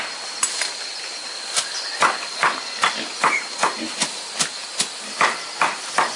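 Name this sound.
knife chopping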